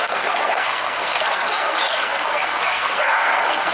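Forest ambience: a steady, even hiss with a few faint bird chirps over it, and a short louder rasping noise about three seconds in.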